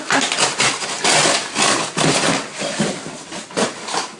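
Great Dane attacking a box, biting and tearing at it: a rapid, irregular run of crunches, scrapes and rustles.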